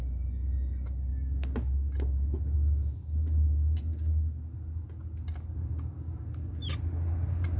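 Spanner tightening the nut of a brass earth clamp on a copper earth rod, giving scattered sharp metal clicks, over a steady low rumble. A short run of quick chirps comes near the end.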